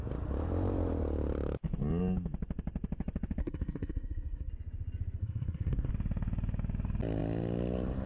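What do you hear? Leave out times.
Small 125cc motorcycle engine running.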